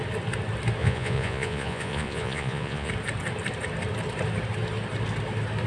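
Baby rabbits nibbling grass: a scatter of faint, crisp ticks from chewing and the grass being moved. These sit over a steady low hum, with a couple of slightly louder ticks about half a second in.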